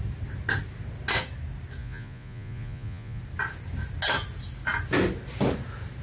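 About six sharp clicks and taps from hands working on a vintage Sears single-mantle pressure lantern's fount, the loudest about four seconds in, over a faint low hum.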